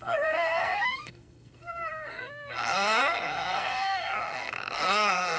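Small dog making four drawn-out, wavering whine-groans in a row that sound like a creaky door.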